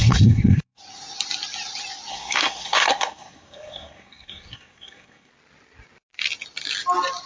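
Wind buffeting the microphone, cut off abruptly about half a second in, then near silence with a few faint, brief sounds.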